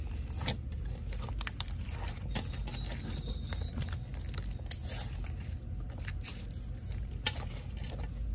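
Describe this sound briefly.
Kawaii Slime Company Mango Strawberry Sunrise slime, a slime with small beads mixed in, being stretched, folded and squished by hand, making lots of small pops and clicks at irregular intervals, a few sharper than the rest.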